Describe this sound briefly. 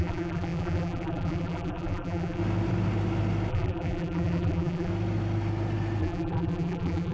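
John Deere 4045T four-cylinder turbo diesel engine of a backhoe idling steadily.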